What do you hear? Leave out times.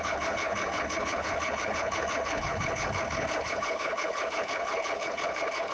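ZAZ Slavuta's four-cylinder carburettor engine being cranked on the starter motor: a steady, fast, even whirring that does not catch and fire. The plug leads have just been rearranged because a wrong firing order is suspected.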